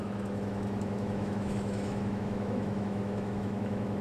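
Steady low electrical hum with a faint hiss from powered valve bench equipment: the valve amplifier under test and its valve oscilloscope.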